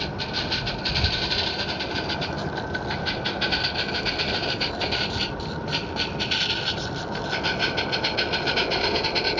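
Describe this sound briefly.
Small live-steam garden-railway locomotive chuffing as it hauls a long train of vans.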